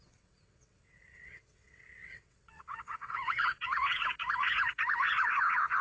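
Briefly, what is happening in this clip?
Green pigeon (punai) lure call made by mouth.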